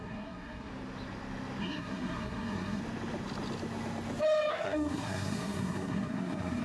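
CrossCountry Voyager diesel multiple unit approaching and passing, its underfloor diesel engines running with a steady drone that grows louder. About four and a half seconds in it gives a short horn blast, a high note followed by a lower one.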